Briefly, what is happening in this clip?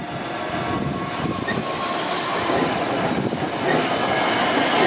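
A DB Regio electric multiple unit rolls in with rail and wheel noise and two short hisses.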